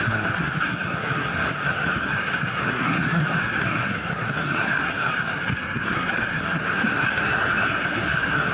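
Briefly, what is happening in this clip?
Freefall wind rushing past a skydiver's camera in its housing: a steady, muffled rush.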